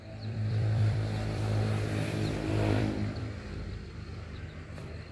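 A motor vehicle passing by: its engine and road noise swell about half a second in, then fade away over the following few seconds.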